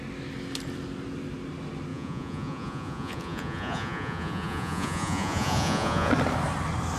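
A motor vehicle's engine hums steadily and grows louder over the last few seconds, as if it is approaching or passing on a nearby road.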